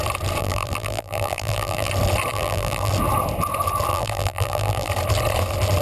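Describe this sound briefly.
Mountain bike riding fast down a dirt singletrack: a steady low rumble of wind and rolling on the handlebar camera's microphone, with frequent clicks and rattles as the bike goes over bumps.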